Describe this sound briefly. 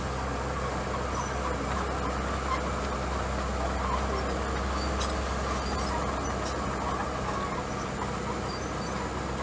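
Small crawler bulldozer's diesel engine running steadily under load as its blade pushes a pile of gravel.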